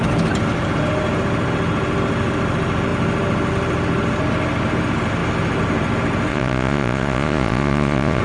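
Diesel engine of heavy earthmoving equipment running steadily at an even speed.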